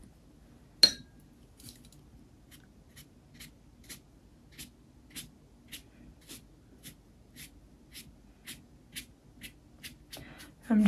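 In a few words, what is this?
paintbrush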